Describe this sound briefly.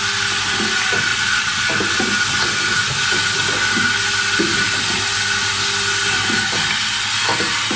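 Automated O-ring assembly machine running: a steady hiss and hum with irregular light clicks and knocks from its moving parts.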